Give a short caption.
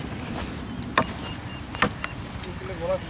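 A hatchet chopping into a wooden pole.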